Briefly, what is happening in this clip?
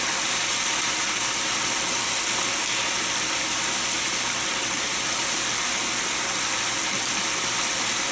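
Battered chicken frying in hot oil in an open aluminium pressure-cooker pot: a steady, loud sizzle. This is the first minute of the fry, with the oil temperature falling after the chicken went in.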